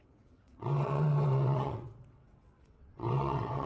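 Adult male African lion roaring: two deep calls of about a second each, about two seconds apart, part of a roaring bout.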